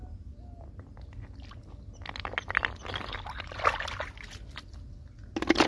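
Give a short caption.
Hands scooping and stirring muddy water in a shallow pool while picking out large snails: water splashing, sloshing and dripping in several spells.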